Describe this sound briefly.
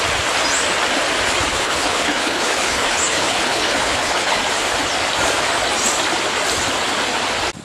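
Shallow rocky stream running over stones: a steady rush of water.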